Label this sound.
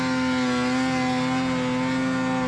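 snowmobile engine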